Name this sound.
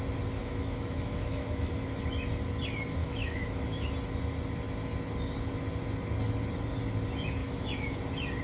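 bird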